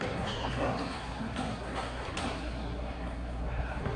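A single table tennis ball strike just after the start ends a rally. After it come the voices of people talking in the hall.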